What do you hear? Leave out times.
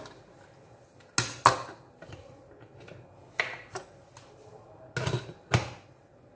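A series of clicks and knocks as a plastic bottle is handled and fitted to a Drinkmate sparkling-water maker.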